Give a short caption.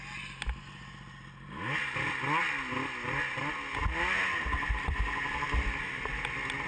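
Snowmobile's two-stroke engine running and revving up and down under changing throttle.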